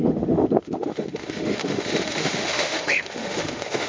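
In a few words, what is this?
firework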